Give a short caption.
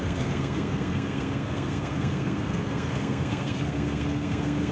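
Truck engine running steadily with road noise while driving along, an even hum that holds its pitch throughout.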